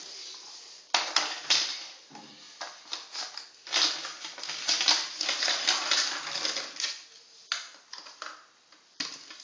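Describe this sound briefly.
Rustling, clicking and scraping of small plastic toy figures and their plastic packaging being handled and pushed back into the box, in irregular bursts with short pauses.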